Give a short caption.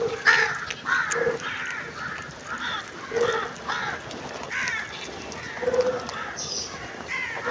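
Crows cawing in a series of short, repeated calls.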